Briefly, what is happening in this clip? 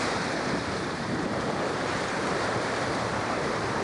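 Steady loud rush of water along the hull and breaking wake of a small sailing sportsboat planing on a reach, mixed with wind buffeting the microphone.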